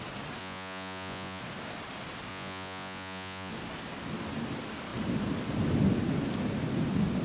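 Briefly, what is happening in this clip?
Thunder rolling several times over steady rain: long, low rumbles that swell and fade.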